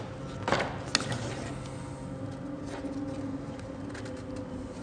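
Thin wooden frame pieces knocking and clicking as a glued rib is handled and slotted into the spines of a hollow-core surfboard frame kit: a knock about a second in, followed at once by a sharper click, then a few faint taps. A steady low hum runs underneath.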